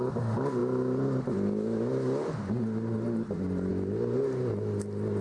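Rally car engine revving hard out of sight, its pitch climbing and dropping about once a second with gear changes and lifts, falling off in level near the end.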